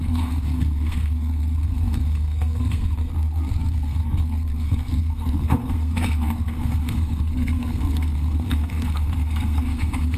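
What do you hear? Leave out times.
Competition car driven hard over a rough dirt track, heard from inside the cabin: a steady loud engine drone under load with road noise, and frequent sharp knocks and rattles from the bumpy surface.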